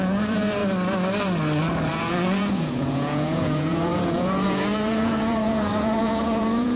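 Autocross race cars running on a dirt track, their engines revving up and dropping back again and again as the drivers accelerate and lift through the corner.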